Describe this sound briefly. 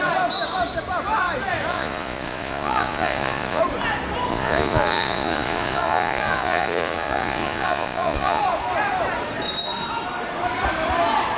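Arena crowd noise: many spectators and coaches talking and shouting over one another in a large hall, with a few short high whistle blasts from referees scattered through.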